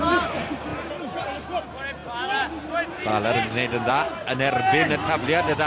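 Several men shouting at once around a rugby lineout: players' calls and spectators' shouts overlapping, over a low steady hum.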